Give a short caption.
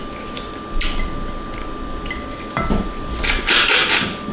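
Table eating sounds: scattered clicks and clinks of hands and a spoon against ceramic plates and bowls.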